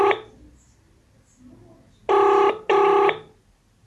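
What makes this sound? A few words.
telephone ringing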